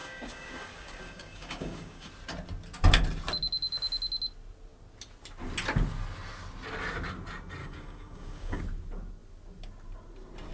Landstraße, Vienna, Austria - Hotel Lift
Wien, Austria, 22 January, 10:52